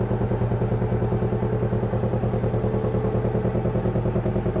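A boat's engine running steadily under way, a low drone with a regular pulsing.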